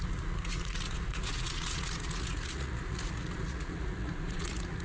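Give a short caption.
A steady low rumble underneath.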